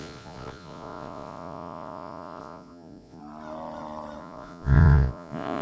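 African buffalo calling: two low, drawn-out calls, the second dipping and then rising in pitch, then a short, loud, deep grunt about five seconds in.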